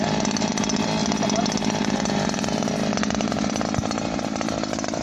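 Gladiador PRO two-stroke brush cutter engine running steadily at part throttle, its line head spinning, with a light knock about four seconds in.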